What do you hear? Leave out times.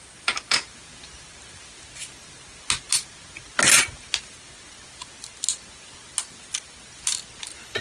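Scattered small clicks, taps and scrapes of hands handling an opened Xiaomi Redmi 9 smartphone and its parts on a silicone repair mat.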